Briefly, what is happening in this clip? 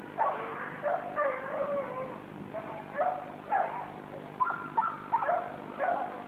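Several American Pit Bull Terriers barking and yapping across a chained dog yard, with short, irregular barks overlapping throughout.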